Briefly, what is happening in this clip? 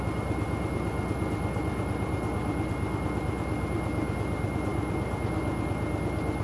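Hoover front-loading washing machine drum spinning steadily in an oversudsed load, its motor giving a constant high whine over a low hum.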